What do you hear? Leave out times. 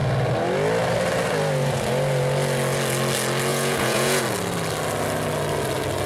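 Mud-bogging pickup truck engines revving hard as the trucks plough through a deep mud pit. The pitch climbs and falls again and again as the drivers work the throttle.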